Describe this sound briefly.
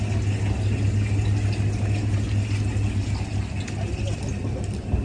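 Fishing boat's engine running steadily with a low drone and a hiss.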